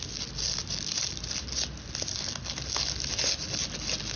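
Small plastic wrapper crinkling and tearing as it is worked open by hand, in short, irregular rustles.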